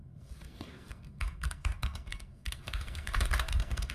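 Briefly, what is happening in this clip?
Rapid typing on a computer keyboard in two bursts of quick key clicks.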